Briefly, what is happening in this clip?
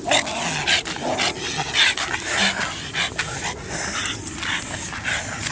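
Dogs panting hard and now and then whimpering.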